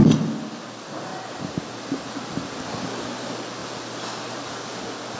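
Microphone handling noise: one loud thump as the microphone is taken out of its stand clip. It is followed by quiet room tone with a few faint rustles and ticks of the microphone and papers being handled.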